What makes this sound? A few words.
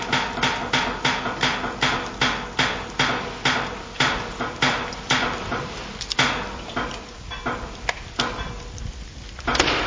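strikes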